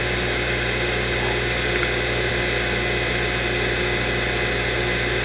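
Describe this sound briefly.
Steady hum of reef aquarium equipment such as circulation pumps, with a few constant tones over an even hiss and no change throughout.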